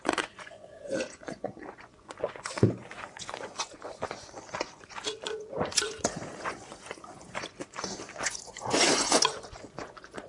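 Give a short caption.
Close-miked eating sounds: wet chewing, biting and sharp mouth clicks.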